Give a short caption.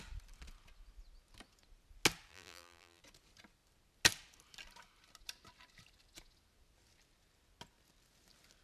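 Chopping.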